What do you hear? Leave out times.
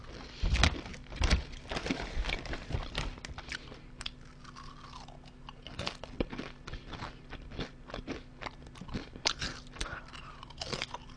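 Close-up crunching and chewing of Honey Butter Chip potato chips: many sharp, irregular crunches as the chips are bitten and chewed.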